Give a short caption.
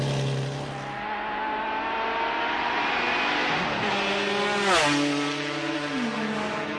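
Supercar engine revving, the pitch rising and falling with each blip. Later the car runs at speed with a high, steady engine note.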